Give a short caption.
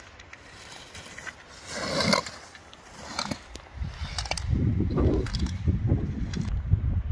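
Slalom skis scraping and carving on hard snow as a racer passes close by.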